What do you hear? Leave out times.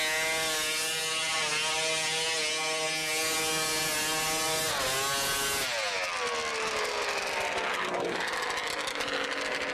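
Snowmobile engine held at high revs with a steady whine as the sled climbs a steep snow slope.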